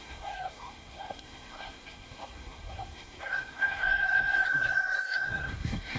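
A rooster crowing once: a single long, held call of about two seconds, starting about three and a half seconds in. A few faint short squeaks come before it.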